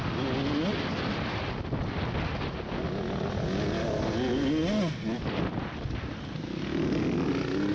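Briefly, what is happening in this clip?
KTM 150 SX two-stroke dirt-bike engine heard from the rider's helmet camera at race pace, revving up and dropping again through gear changes several times, with wind rushing over the microphone.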